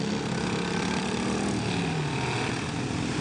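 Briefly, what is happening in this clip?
Several racing lawn mowers' Briggs & Stratton engines running hard around a dirt track, a loud steady drone whose pitch falls and climbs again several times as they lap past.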